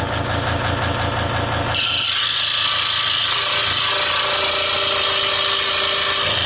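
Delta scroll saw running with its blade stroking rapidly up and down. About one and a half seconds in, the blade starts cutting into a thin board, adding a loud, steady hiss from the cut.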